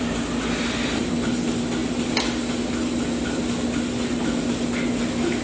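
Machinery running steadily: a constant hum over an even drone, with one sharp click about two seconds in.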